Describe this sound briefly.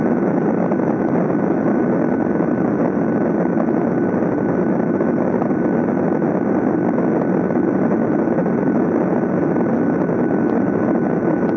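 Steady jet engine and airflow noise heard inside the cabin of a Gol Boeing 737 as it rolls along the runway.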